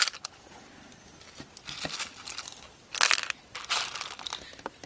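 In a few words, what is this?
shells in wok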